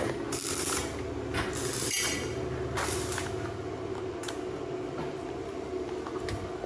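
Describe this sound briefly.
A steady mechanical hum with scattered light metallic clinks of tools being handled.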